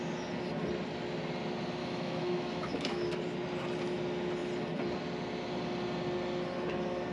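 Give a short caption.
Yanmar mini excavator's diesel engine and hydraulics running under load, heard from the cab, with a steady whine as the arm packs dirt with a compaction-wheel attachment.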